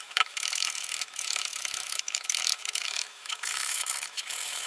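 A small hand file scraping and rasping along the edge of a cured carbon-fibre part in its mould, in quick, irregular scratchy strokes.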